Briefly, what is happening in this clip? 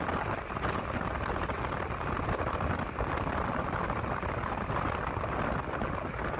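Steady wind and road noise of a car driving at speed, with crackling wind gusts hitting the microphone.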